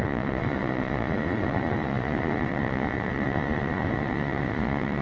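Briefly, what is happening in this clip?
HDPE/PP film recycling extrusion line running: a loud, steady machine noise with a constant high-pitched whine over it.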